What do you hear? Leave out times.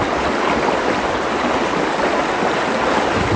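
Stream water rushing steadily.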